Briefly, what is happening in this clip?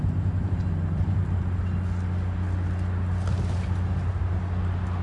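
Standing diesel passenger train idling with a steady low drone.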